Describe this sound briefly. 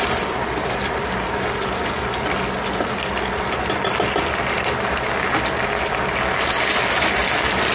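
Pork slices sizzling and bubbling in sauce in a stainless steel pan.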